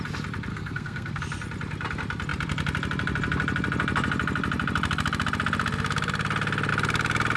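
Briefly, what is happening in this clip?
Single-cylinder diesel engines of two-wheel walking tractors chugging under load as they pull trailers, with a fast, even firing beat.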